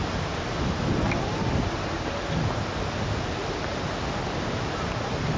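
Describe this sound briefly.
Steady rushing noise of wind buffeting the microphone, with faint crowd voices underneath.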